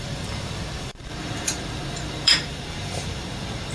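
A few light clicks of spoons and forks against metal plates, the loudest about two and a half seconds in, over quiet room tone.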